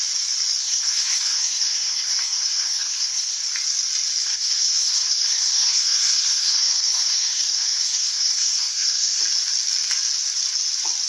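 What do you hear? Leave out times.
Masala-coated sardines shallow-frying in hot oil in a pan.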